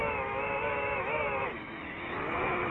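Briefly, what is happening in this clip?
DJI FPV drone's motors and propellers whining in flight, the pitch wavering up and down as the throttle changes.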